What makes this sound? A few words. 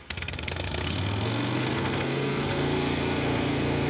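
motorcycle engine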